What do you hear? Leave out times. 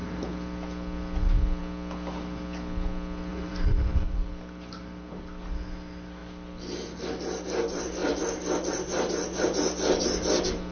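A steel chisel rubbed back and forth on a sharpening stone in two long spells of scraping, reworking a bevel that was not at 30 degrees. Brief knocks of tools being handled on the table come in between, over a steady electrical hum.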